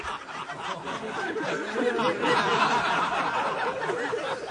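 Live audience laughing, many voices overlapping.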